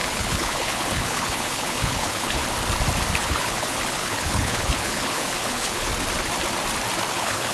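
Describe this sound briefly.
A rushing stream flowing over rocks, a steady, even hiss of water.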